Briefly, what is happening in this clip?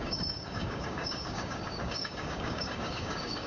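Ocean surf breaking on a sandy beach break and washing in as whitewater: a steady rushing noise that never stops.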